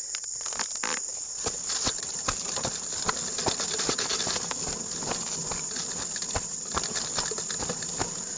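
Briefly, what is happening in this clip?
Heavily loaded wheelbarrow rattling and clattering as it is pushed over rough, muddy ground, its tray and load knocking irregularly. Crickets chirp steadily throughout.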